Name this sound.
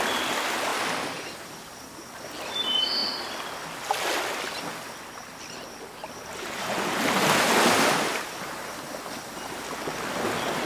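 water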